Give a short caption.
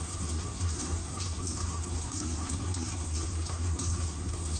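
Kitchen faucet running in a steady stream into a stainless steel sink, water splashing over hands being rinsed under it, with a steady low hum underneath.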